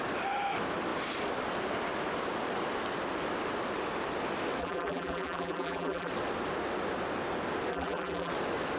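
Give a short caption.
Steady rushing of flowing stream water, with a few small sharp clicks.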